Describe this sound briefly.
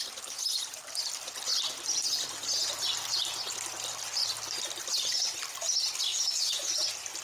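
Baby sparrows chirping continuously, many rapid high chirps overlapping with hardly a pause.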